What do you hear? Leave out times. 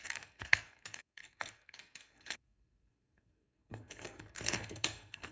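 A USB-C hub and its cables being handled: plugs clicking into and out of its ports, plastic and metal tapping and rubbing in quick irregular clicks.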